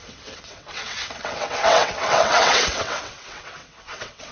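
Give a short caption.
Hands handling and fitting machine parts and packaging.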